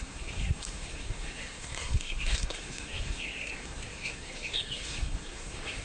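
Small birds chirping, many short calls throughout. Close by, low thumps and rustling come from a cord net and rope being handled and untangled.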